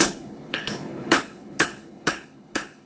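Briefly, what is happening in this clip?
Hand hammer striking a punch held on a red-hot mild-steel guard blank on an anvil, driving a hole through for the tang.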